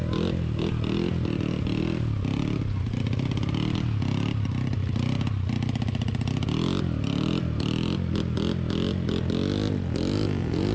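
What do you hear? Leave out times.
Dirt bike engine revving hard up and down, again and again, as the bike fights its way through deep mud, with scattered clattering knocks.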